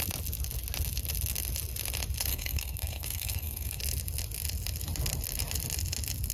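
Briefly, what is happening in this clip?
Pine resin burning on a glowing incense charcoal ring, crackling and sizzling in a dense, irregular stream of fine ticks, over a low steady rumble.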